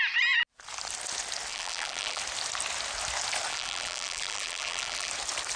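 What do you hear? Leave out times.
A flock of birds calling, many shrill, up-and-down calls overlapping in a dense chatter.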